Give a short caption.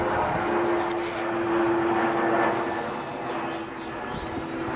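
Electric motor and propeller of a small SkyAngel Bf-109 RC model warbird in flight on a 4S battery: a steady whine that drifts slightly in pitch, over a low rumbling noise.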